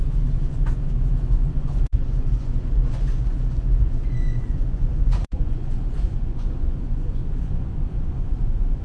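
Steady low rumble of the car ferry Akashia's engines and machinery, heard inside the ship. A short high tone sounds once about four and a half seconds in.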